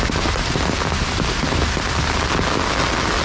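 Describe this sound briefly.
Heavy rain drumming on an umbrella: a steady dense hiss with many sharp drop taps throughout.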